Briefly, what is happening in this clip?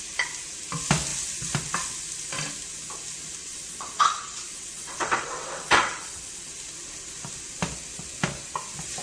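Chopped onion and garlic frying in oil in a pot, a steady sizzle.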